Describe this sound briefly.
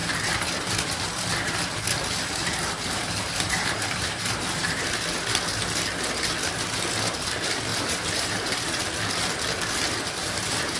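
Many marbles rolling along the metal rails and through the plastic tiles of a Gravitrax marble run at once: a steady, dense rattle of rolling with many small clicks.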